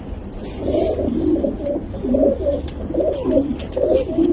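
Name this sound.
pigeon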